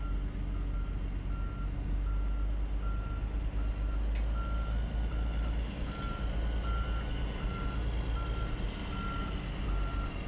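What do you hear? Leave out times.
Kenworth tandem dump truck's Caterpillar diesel running as the truck backs up.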